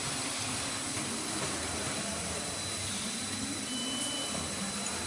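Automatic multi-head liquid filling machine running: a steady mechanical hum with a faint, steady high whine over it.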